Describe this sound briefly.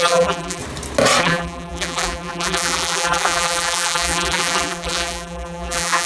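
Plastic mailer bag and bubble wrap crinkling and rustling in irregular bursts as they are cut open with scissors and handled.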